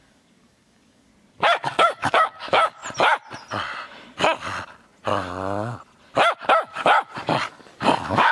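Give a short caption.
Cairn Terrier barking frisky and excited, in quick runs of short sharp barks with brief pauses between the runs.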